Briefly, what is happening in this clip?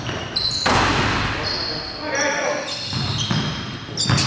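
Basketball being dribbled on a gym's hardwood floor during play, with several sharp knocks and players' voices calling out.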